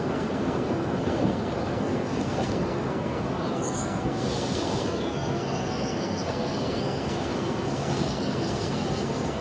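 Steady low rushing of fast-flowing river water and wind, with faint bird chirps now and then high above it.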